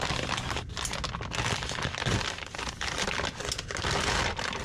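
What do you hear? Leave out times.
A couple of sharp clicks.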